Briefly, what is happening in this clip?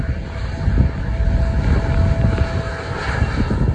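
Fuji Dream Airlines Embraer regional jet's turbofan engines running on the runway.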